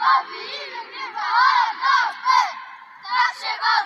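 A group of children shouting and cheering together in high-pitched, repeated shouts, celebrating a goal.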